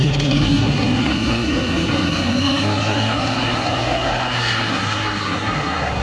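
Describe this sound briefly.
Pickup truck engine held at high revs during a tyre-smoking burnout.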